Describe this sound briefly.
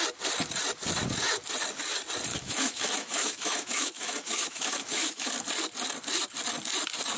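Bow saw cutting through a log in quick, even back-and-forth strokes.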